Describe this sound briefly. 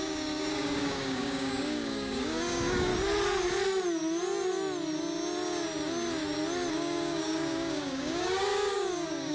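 An FPV racing quadcopter's electric motors and propellers whining, the pitch rising and falling constantly with the throttle, heard from the craft's own onboard camera. A few short rushes of noise cut across it.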